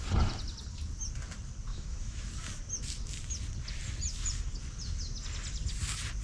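Small birds chirping, a scattered series of short high chirps, with a thump about half a second in over a steady low rumble.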